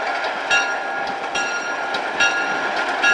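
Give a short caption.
MLW S-12 diesel switcher with its ALCO 539 engine rumbling.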